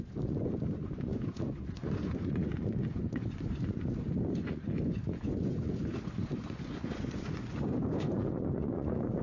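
Recumbent tricycle rolling along a gravel path: wind rumbling on the microphone, with tyre crunch and scattered clicks and rattles from the trike. The wind rumble gets louder about seven and a half seconds in.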